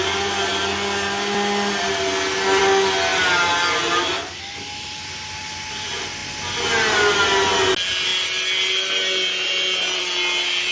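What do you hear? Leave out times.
Angle grinder with a thin cut-off disc cutting along a curve in galvanized steel sheet: a high metallic whine whose pitch wavers as the motor speeds up and slows under load. It stops and restarts several times.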